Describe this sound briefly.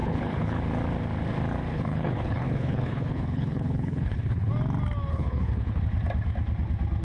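Arctic Cat 700 ATV's single-cylinder engine running close and loud as it drives through mud.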